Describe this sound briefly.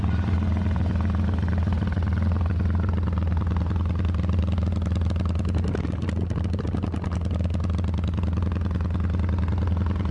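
Honda CG Today motorcycle engine, bored out to 370 cc and breathing through an aftermarket exhaust, revved in about a dozen quick throttle blips.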